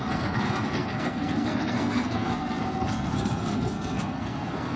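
Zurich Tram 2000 street trams rolling past on grooved street track: a steady rumble of steel wheels on the rails, with a few clicks as the wheels run over rail joints about three seconds in.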